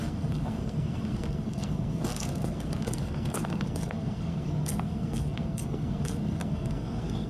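A person biting into a Whopper-style burger and chewing it close to the microphone, with scattered small wet clicks and squishes of the mouth and bun.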